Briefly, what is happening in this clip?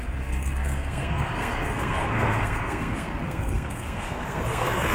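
Street traffic: passing vehicles over a low, steady rumble.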